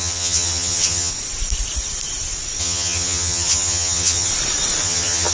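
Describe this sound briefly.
Steady high-pitched chorus of insects singing, with scattered sharp clicks and some low wind rumble on the microphone.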